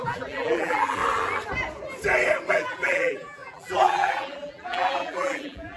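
Wrestling spectators shouting and yelling in several loud bursts, with voices overlapping.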